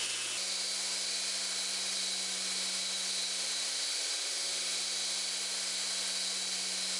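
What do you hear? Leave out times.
Homemade steel belt grinder running with its abrasive belt working a piece: a quick series of short grinding strokes.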